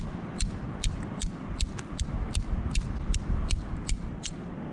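A steel fire striker is struck against a flint about a dozen times, sharp scraping clicks at a steady two or three a second, throwing sparks onto char cloth to catch an ember.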